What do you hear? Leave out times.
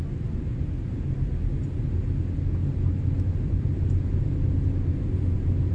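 Boeing 787-8 cabin noise on the descent.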